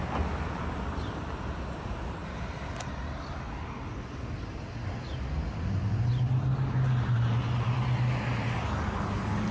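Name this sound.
traffic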